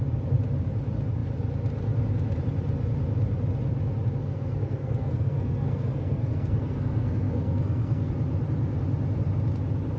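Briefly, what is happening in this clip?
Steady low rumble of a vehicle driving at highway speed, heard from inside the cabin: engine and tyre noise without change in pitch.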